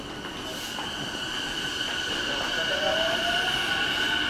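JR East E233-series electric train pulling out of the station: a steady high-pitched whine with a lower motor tone that rises in pitch from about halfway through, growing louder as the train gathers speed.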